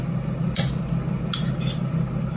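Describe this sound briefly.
Chicken and vegetable soup simmering in a stainless steel pot on a gas burner, with a low steady rumble that drops out now and then.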